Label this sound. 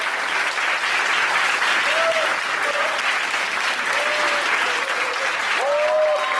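audience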